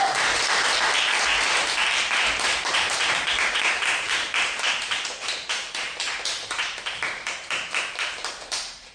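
Audience applause, many hands clapping, thinning out to scattered claps and stopping shortly before the end.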